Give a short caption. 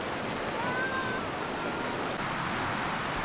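Rushing water of a rocky mountain stream, a steady loud rush.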